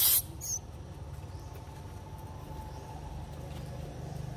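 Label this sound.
leaves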